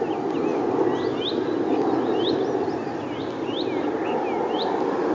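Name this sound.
bird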